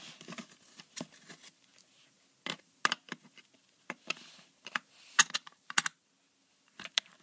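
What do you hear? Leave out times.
Irregular clicks, taps and scrapes of hard plastic from hands handling and working at a Trackmaster Thomas toy engine, in uneven clusters with quieter gaps.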